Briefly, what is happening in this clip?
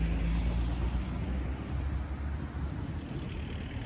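Road traffic: cars passing close by one after another, with tyre and engine noise swelling and fading.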